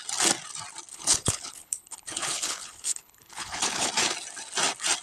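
Scissors snipping through a plastic courier mailer, with a few sharp clicks of the blades in the first second and a half, then the thin plastic crinkling and rustling as the opened bag is handled.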